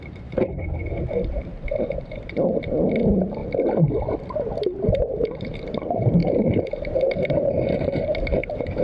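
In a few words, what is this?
water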